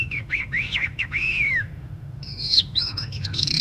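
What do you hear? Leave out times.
Caged songbird singing in bursts of rapid, varied chirps and warbled whistles.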